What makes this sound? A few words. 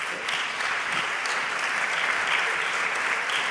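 applause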